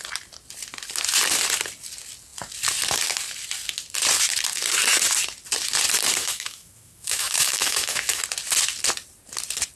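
Clear plastic sachets of diamond painting beads crinkling as they are handled and turned over, in irregular bursts with short pauses.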